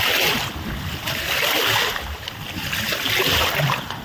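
Water sloshing and splashing right at the microphone as it bobs at the surface, in repeated surges about once a second.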